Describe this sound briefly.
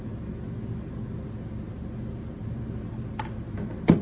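A steady low mechanical hum, like a fan or appliance motor.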